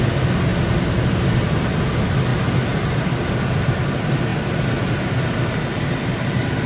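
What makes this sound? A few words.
car wash dryer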